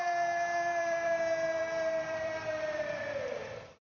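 Ring announcer belting out the winner's name "Ev Ting", holding the last syllable as one long shouted note that sags slightly in pitch and falls away near the end before cutting off suddenly.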